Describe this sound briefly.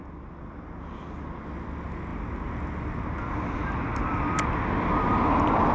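Road traffic: a vehicle approaching.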